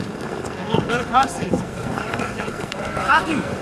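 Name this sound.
shouting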